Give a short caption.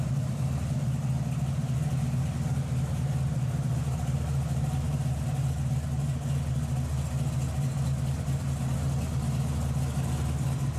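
1971 Chevrolet Camaro pro street car's engine idling steadily.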